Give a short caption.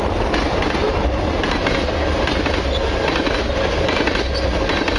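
A diesel freight train passing at a level crossing.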